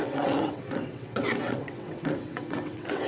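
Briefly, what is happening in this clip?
A spoon scraping and sloshing through thick dal with meat in a metal pan as it is stirred, in several irregular strokes.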